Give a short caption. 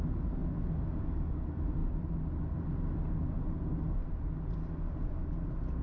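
Mazda Roadster (ND) on the move, heard from the driver's seat: engine running at a fairly steady pitch over a low road rumble.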